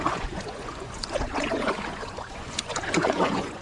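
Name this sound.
kayak paddling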